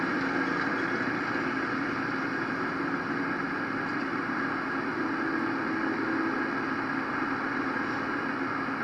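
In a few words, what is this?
hum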